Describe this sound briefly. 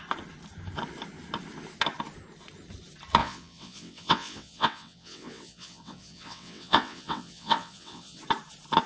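A nitrile-gloved hand screwing a new oil filter onto its threaded mount by hand until it is hand tight.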